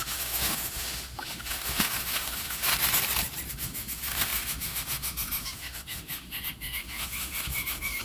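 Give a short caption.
Lesser coucal chicks squealing in their grass nest.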